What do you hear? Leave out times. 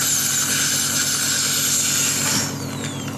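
High-speed dental handpiece (dental drill) whining as it cuts through a full-arch porcelain-fused-to-metal bridge to section it off. Its pitch wavers under load.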